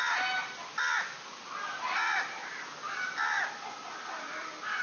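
Crows cawing faintly: about six short caws, spaced unevenly.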